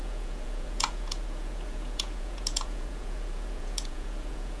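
About six short, sharp clicks of a computer mouse and keyboard, spaced unevenly, over a steady low hum.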